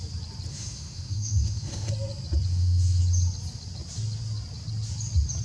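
Outdoor ambience: a steady high drone with short high chirps every second or so, over a low rumble that comes and goes.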